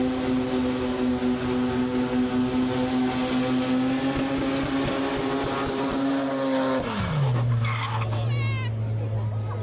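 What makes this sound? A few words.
car burnout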